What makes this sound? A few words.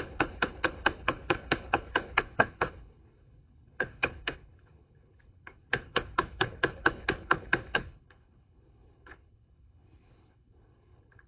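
hammer and punch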